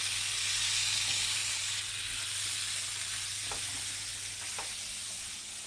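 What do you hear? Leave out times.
Diced courgettes sizzling as they fry in a frying pan over high heat, stirred with wooden spoons, with a few light clicks of spoon on pan.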